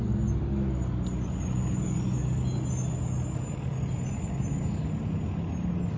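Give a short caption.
A steady low rumble of outdoor noise, heaviest in the bass and unchanging throughout.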